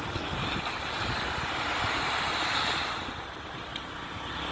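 Wind rushing over the microphone and the engine of a Honda ADV155 scooter running as it rides uphill. The noise eases somewhat a little past halfway, then builds again.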